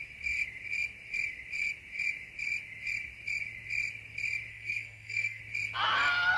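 A cricket chirping steadily, a little over two chirps a second. A brief cry falling in pitch comes about five and a half seconds in.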